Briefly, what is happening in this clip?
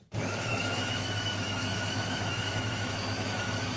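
DeLonghi La Specialista Arte's built-in conical burr grinder grinding espresso beans into the portafilter at grind setting 4.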